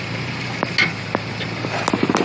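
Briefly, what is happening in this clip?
1987 Toyota 4Runner's engine running low as it drives a muddy trail.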